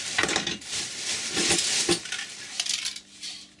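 Plastic carrier bag rustling and crinkling as it is rummaged through, with hard items inside knocking and clinking together in quick irregular clicks.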